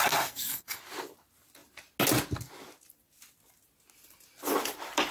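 Glossy paper pages of a handmade altered book rustling as they are handled, with one sharp, loud click about one and a half seconds in.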